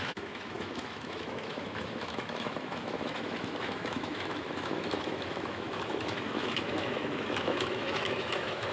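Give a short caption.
A train running along the rails: a steady rumbling hiss with many small, irregular clicks of wheels on the track.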